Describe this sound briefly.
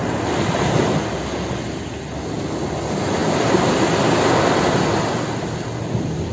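Small waves breaking and washing up a pebble beach.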